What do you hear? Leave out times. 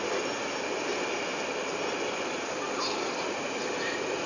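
A large flock of sheep moving along a paved street: a steady shuffling of many hooves.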